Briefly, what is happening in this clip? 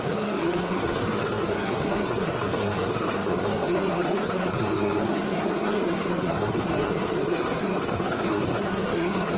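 A heritage BRCW-built diesel locomotive with a Sulzer engine, idling steadily while stationary.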